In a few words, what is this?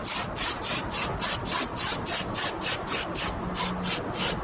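spray gun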